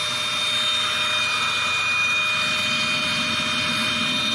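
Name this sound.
heat gun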